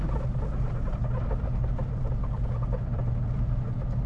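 Kenworth T880's Cummins diesel engine running, heard as a steady low drone from inside the cab, with a short sharp click near the end.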